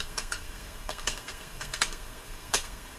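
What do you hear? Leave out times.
Keys of a plastic desktop calculator being pressed in an irregular, faint run of clicks as a column of figures is re-added.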